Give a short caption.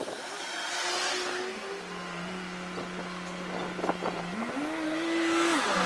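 Street traffic passing below.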